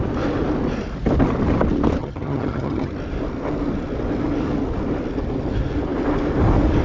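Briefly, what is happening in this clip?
Fat bike's studded tires rolling over a packed-snow trail, a continuous rumble with a steady hum and frequent short knocks and rattles, mixed with wind buffeting the action-camera microphone.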